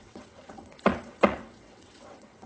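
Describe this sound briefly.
Wire hand whisk stirring thick batter in a glass bowl, with scattered knocks and clinks of the whisk against the glass.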